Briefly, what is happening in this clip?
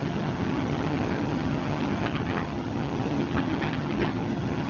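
Steady rush of a muddy flood torrent, with vehicle and excavator engines running under it.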